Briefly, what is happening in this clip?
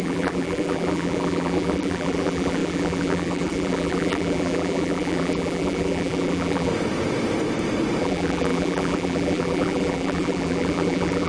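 Cabin noise of an Airbus A320-232 on final approach, heard beside the wing: its IAE V2500 turbofan running with the rush of air past the fuselage. It is a loud, steady rumble with a faint steady whine on top.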